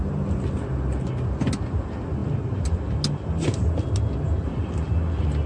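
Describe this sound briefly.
A car driving slowly: a steady low engine and road rumble, its hum stepping up and down in pitch, with scattered light ticks.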